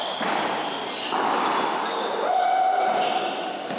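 Padel ball knocked back and forth in a rally: a few sharp knocks of ball on paddle and court, echoing around the enclosed court.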